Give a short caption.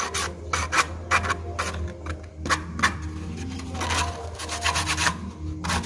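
Hand sanding of cut PVC pipe with sandpaper.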